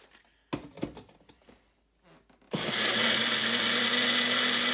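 Personal bullet-style blender: a couple of knocks as the cup is handled, then about two and a half seconds in the motor starts and runs steadily with a constant high whine, blending a banana, almond-milk and protein-powder shake.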